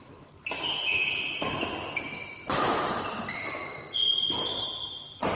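Badminton rally: rackets striking the shuttlecock with sharp hits about once a second, with high squeaking tones between the hits.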